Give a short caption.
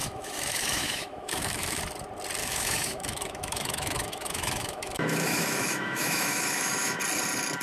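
A lathe gouge cutting into a large wooden blank spinning on a wood lathe: a continuous scraping, rasping cut with shavings flying off, over a steady whine, broken by many brief pauses.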